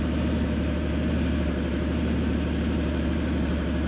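Robinson R44's fuel-injected six-cylinder Lycoming piston engine running steadily at about 50–60% RPM just after a cold start, with an even, rapid firing rhythm.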